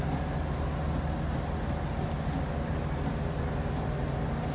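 Fishing boat's engine running steadily, a low, even drone with a noisy hiss over it.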